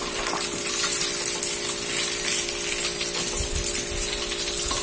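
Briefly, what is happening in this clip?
Battered chicken pieces deep-frying in a wok of hot oil, a steady sizzling and bubbling.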